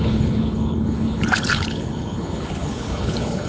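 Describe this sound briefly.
A freshly landed largemouth bass being handled on a wet, grassy bank: a few small clicks and rustles as it is gripped by the lip and lifted, over a steady faint hum.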